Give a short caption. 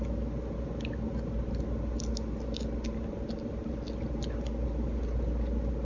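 Pomelo being peeled by hand and eaten: scattered small clicks and crackles of the segment membrane tearing and of chewing. A steady low hum runs underneath.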